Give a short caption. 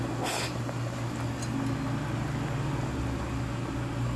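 Water boiling in a pot with a piece of beef in it, over a steady low hum.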